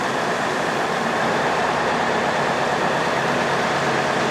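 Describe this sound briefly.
Fishing boat's engine running steadily with a low hum.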